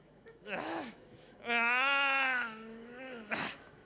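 A man's wordless cry of strain, drawn out for about two seconds, with a shorter falling grunt before it and a sharp breath at its end. It comes as he pulls a flower stem out of a tightly packed floor arrangement.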